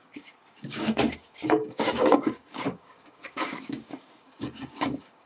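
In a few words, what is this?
wood scraping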